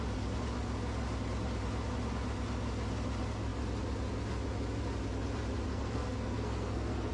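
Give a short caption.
Chevrolet SB2 small-block V8 race engine in a Super Late Model dirt car running loud and steady at idle, started so its ignition timing can be set.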